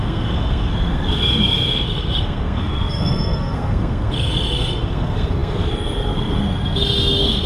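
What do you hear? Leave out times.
Busy road traffic.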